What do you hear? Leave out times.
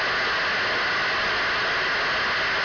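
Radio static: a steady hiss.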